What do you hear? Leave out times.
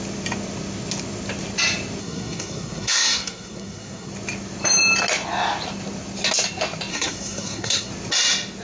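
Metal clinks and taps as a car starter motor's armature is handled in a steel fixture.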